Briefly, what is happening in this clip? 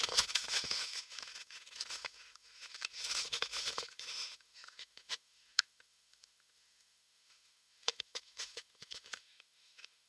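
Rustling and crackling of grass and brush as someone pushes through it with the camera, with many sharp handling clicks.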